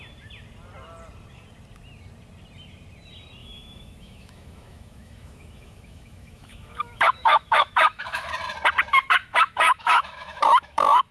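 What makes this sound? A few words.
turkey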